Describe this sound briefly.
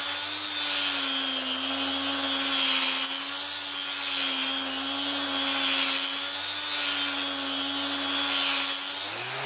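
Hand-held electric power tool running steadily.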